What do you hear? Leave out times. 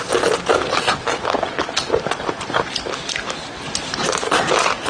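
Close-mic biting and chewing of crunchy food in spicy Thai sauce.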